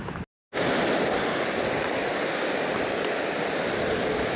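Steady rushing of mountain water, cutting in loud after a brief moment of silence under a second in.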